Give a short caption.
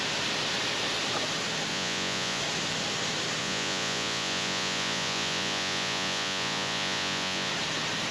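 Shelled corn pouring from a Brent 882 grain cart's auger spout into a semi trailer, a steady rushing hiss over a faint low hum of the auger drive.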